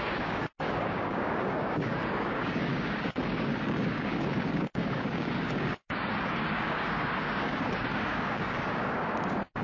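Dense, steady roar of explosions and battle noise. It cuts out for an instant about a second in, a little past halfway and near the end.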